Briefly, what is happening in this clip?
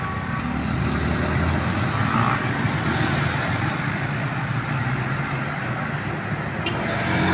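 Level-crossing warning alarm sounding two alternating tones over the rumble of a passing KA Malabar passenger train.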